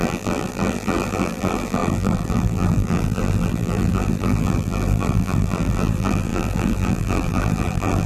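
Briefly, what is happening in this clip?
Steam locomotive chuffing.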